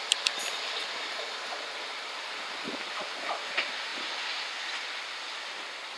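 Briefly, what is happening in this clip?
Class 150 Sprinter diesel multiple unit pulling away.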